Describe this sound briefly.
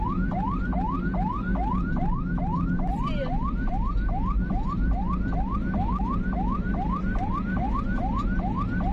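Ambulance siren on a fast yelp.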